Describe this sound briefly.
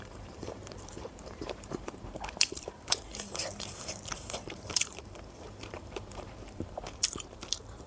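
Close-up chewing and biting of curried chicken on the bone and rice eaten by hand, with irregular wet clicks, smacks and crunches.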